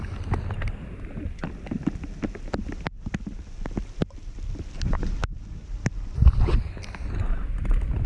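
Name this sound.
wind noise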